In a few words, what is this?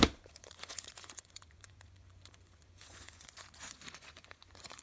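plastic bag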